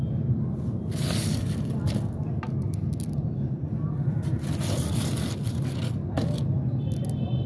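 A hand scraping and brushing through fibrous potting soil in a pot, with small pebbles clicking as they are set down. There are two longer rustling scrapes, about half a second in and about four and a half seconds in, with short clicks between them.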